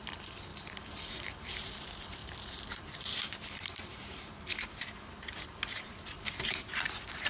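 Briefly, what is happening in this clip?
Small cardboard trading-card box being opened by hand.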